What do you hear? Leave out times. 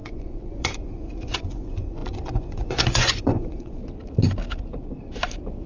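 A hobby knife scraping and prying at the plastic casing and metal grille of a small Bluetooth speaker, with irregular plastic clicks and scrapes as the parts are worked apart and handled.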